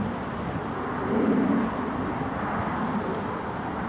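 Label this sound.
diesel locomotive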